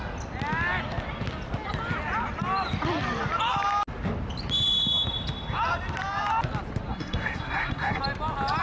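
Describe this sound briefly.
Players' shouts and calls across an outdoor football pitch over low thumps of play.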